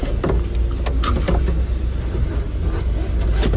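Steady low rumble of a car's engine and tyres heard from inside the moving car's cabin, with several sharp clicks and knocks scattered through it.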